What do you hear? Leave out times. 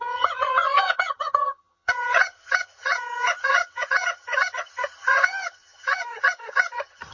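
Goose honking: a fast string of honks and clucks.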